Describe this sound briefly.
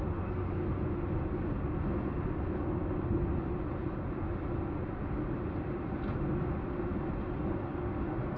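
Steady road noise heard inside a car cruising on a highway.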